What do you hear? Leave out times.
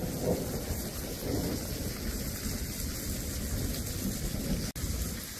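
Sudden thunderstorm.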